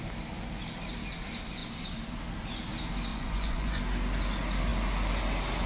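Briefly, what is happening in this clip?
Small birds chirping in short, quick runs of high notes, over a steady low hum and rumble.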